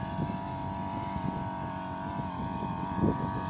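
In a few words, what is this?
earth auger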